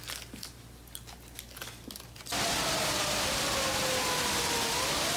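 Small rustles and clicks of a paper baking cup being peeled off a little sponge cake. About halfway through this gives way to a steady hiss of drizzling rain, with a siren whose pitch slides slowly down and then rises again.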